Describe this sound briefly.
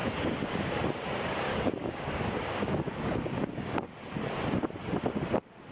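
Heavy storm surf from a hurricane's swell breaking and washing over rocks, mixed with strong wind buffeting the microphone. It is a loud, steady rush with a few brief drops.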